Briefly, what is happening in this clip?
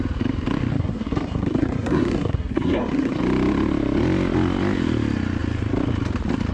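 Yamaha YZ450FX four-stroke dirt bike engine being ridden along a dusty forest trail, its pitch rising and falling with the throttle.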